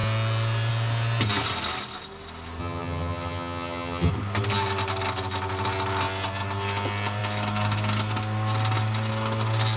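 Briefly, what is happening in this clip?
Electric fruit crusher running with a steady motor hum while apples are fed in, the pieces rattling and clattering inside.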